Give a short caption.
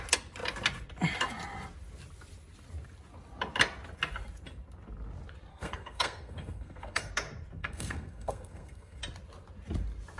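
Hand tools on car suspension bolts: irregular metal clicks and clinks, with short runs of ratchet-wrench clicking as the bolts are run in.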